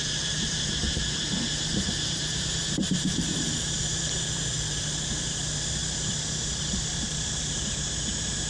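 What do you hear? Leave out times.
Steady, high-pitched chorus of insects, crickets by their sound, trilling without a break over a waterlogged field.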